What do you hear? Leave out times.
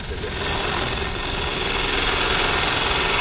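Skew chisel cutting into a blank spinning on a wood lathe at about 1,000 to 1,200 rpm.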